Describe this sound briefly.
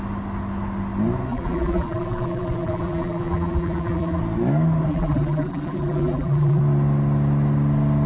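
BMW E36 323i's 2.5-litre inline-six on its stock exhaust, heard from inside the cabin, pulling at about 2,500 to 3,000 rpm.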